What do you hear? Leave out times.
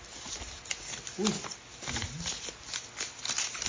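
Trading cards and paper packaging being handled, giving light rustling with many small clicks and taps. There are two short voice sounds.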